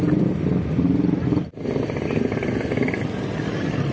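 Motor scooter engines running with road noise while riding along in a group of motorbikes; the sound cuts out for an instant about one and a half seconds in, then carries on.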